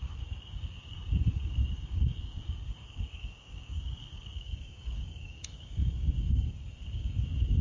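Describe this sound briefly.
A steady, high-pitched chorus of small calling animals in the background.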